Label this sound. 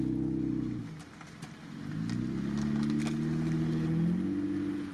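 SUV engine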